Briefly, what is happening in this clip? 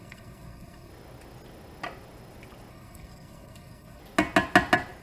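A plastic spoon stirring in a stainless steel skillet, knocking lightly against the pan a couple of times.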